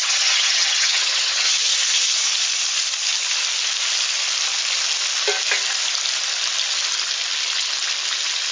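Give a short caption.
Marinated rohu fish pieces frying in hot mustard oil, a loud, steady sizzle.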